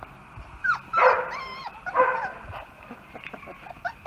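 Puppy giving three short, high-pitched whining yelps about a second in, the middle one the loudest, followed by a few faint clicks near the end.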